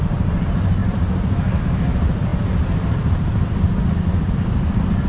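Steady low rumble of city street traffic, with indistinct voices in the background.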